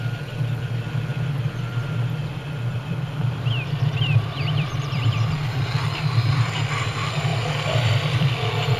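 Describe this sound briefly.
Electric motors and gearboxes of radio-controlled scale crawler trucks whining as they crawl slowly over rough ground.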